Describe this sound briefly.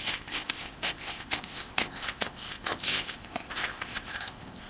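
Scissors snipping through stiff manila pattern paper in a quick run of short cuts along a curved line.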